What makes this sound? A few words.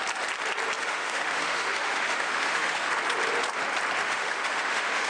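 applause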